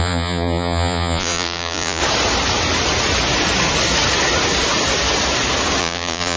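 Steady rush of floodwater running down a street, with spray from cars' wheels as they drive through it. The sound changes abruptly about one and a half seconds in.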